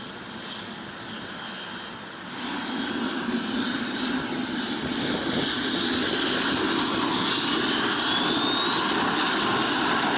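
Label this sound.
airplane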